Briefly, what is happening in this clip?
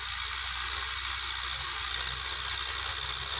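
Massey Ferguson 185 tractor's four-cylinder diesel engine running steadily under load while pulling a rotary tiller through dry soil, with the churning of the tiller.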